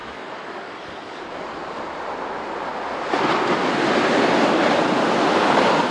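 Ocean surf, a steady rushing hiss that grows louder about three seconds in.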